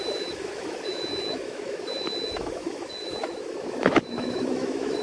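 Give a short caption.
Car driving on a wet road, heard from inside the cabin: steady engine and tyre noise.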